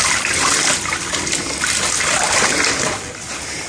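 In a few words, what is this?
water splash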